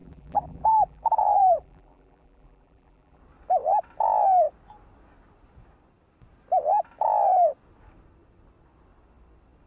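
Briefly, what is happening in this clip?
Spotted dove cooing.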